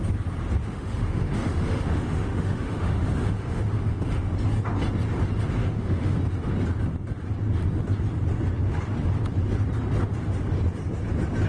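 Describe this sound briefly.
Loaded container freight train rolling past, its flat wagons' wheels running on the rails with a steady low rumble.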